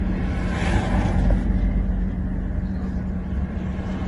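Car engine idling, a steady low hum and rumble heard from inside the car's cabin.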